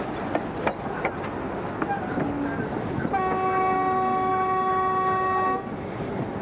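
Narrow-gauge train rolling along with scattered wheel clicks, as heard from a coach. About three seconds in, the train's Lxd2 diesel locomotive sounds one steady horn blast of more than two seconds.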